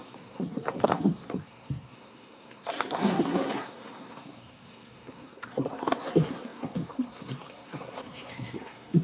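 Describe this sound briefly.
Canoe paddle strokes in calm river water: irregular splashes, drips and light knocks.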